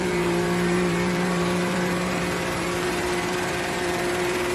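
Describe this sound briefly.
Machinery of a running plantain-chip frying line: electric motors and conveyors humming steadily with a constant low drone and its higher overtones, swelling slightly now and then.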